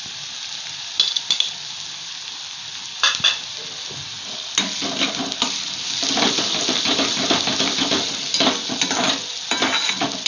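Onions frying in oil in a steel kadhai, sizzling steadily. A steel spoon knocks against the pan a few times, then stirs and scrapes continuously from about halfway.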